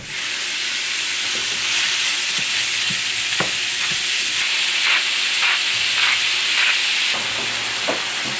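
Raw ground beef sizzling in a hot nonstick skillet as it goes into the pan and is broken up and stirred with a plastic spatula: a steady frying hiss with scattered taps and scrapes of the spatula on the pan.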